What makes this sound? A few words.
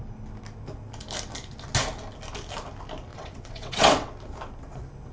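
foil wrapper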